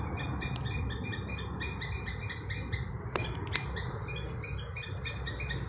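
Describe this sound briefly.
A squirrel chirping: a rapid, evenly repeated string of short high-pitched calls that keeps going. A low rumble sits underneath, and there are a few sharp clicks.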